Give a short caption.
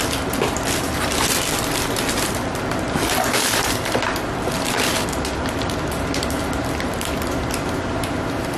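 Plastic bags and plastic food packaging rustling and crinkling in irregular bursts as groceries are taken out of a delivery bag.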